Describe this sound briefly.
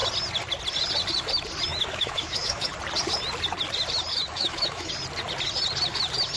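Steady rain and running water with a crowd of small birds chirping and trilling without pause in quick, high notes.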